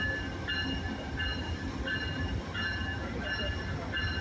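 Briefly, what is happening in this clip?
Amtrak GE Genesis P42DC diesel locomotives idling at the platform.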